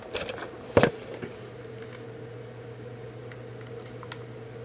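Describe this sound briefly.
A Sony handheld recorder plays back a recording of phone calls through its small speaker. It is heard faintly as a steady hum and hiss with no words to make out, hard to understand.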